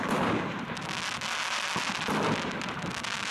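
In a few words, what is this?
firework cake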